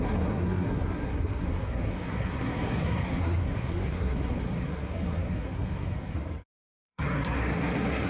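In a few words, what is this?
motor vehicle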